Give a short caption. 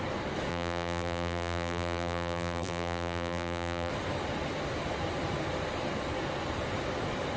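Rotary-arm pallet stretch wrapper running on a roller-conveyor line.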